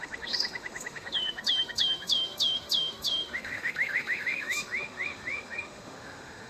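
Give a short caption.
Several songbirds singing in turn.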